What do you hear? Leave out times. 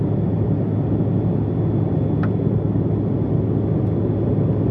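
Steady cabin noise inside a Bombardier CRJ700 regional jet in flight: the deep, even drone of its rear-mounted General Electric CF34 turbofans and the airflow, with a faint steady high whine over it.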